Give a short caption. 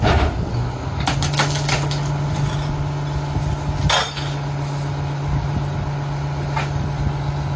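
Rear-loader garbage truck working a stop, its diesel engine running, with several sharp bangs as carts and bags hit the hopper.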